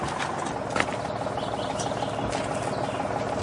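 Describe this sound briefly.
A train running on rails with a steady rumble.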